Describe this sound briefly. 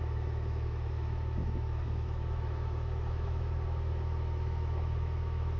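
Kubota RTV520 utility vehicle's engine running steadily under way: a deep, even hum with a thin steady whine above it.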